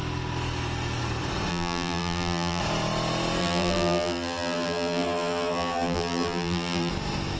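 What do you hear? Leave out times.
Aprilia Tuono V4 1100 RR's V4 engine heard from on board while riding. The revs climb under throttle and drop off sharply several times as the rider accelerates and backs off through the bends, over a steady rush of wind and road noise.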